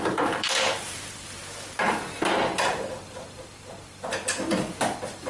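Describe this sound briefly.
Screwdriver working the two plinth screws under a dishwasher door: irregular short clicks, scrapes and rubs of metal on plastic.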